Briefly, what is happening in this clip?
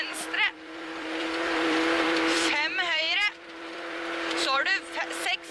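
Rally car engine heard from inside the cabin, pulling hard with its pitch slowly climbing through each gear.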